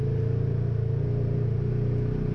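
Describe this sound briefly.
Polaris RZR side-by-side engine running steadily at cruising speed while driving a dirt trail, its pitch almost unchanged throughout.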